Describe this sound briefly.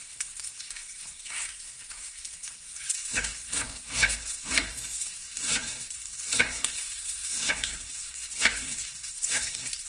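Chicken drumsticks and thighs sizzling steadily in a stainless steel pan with no oil, browning in their own rendering fat.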